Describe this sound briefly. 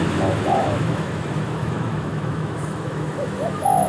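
Spotted dove cooing.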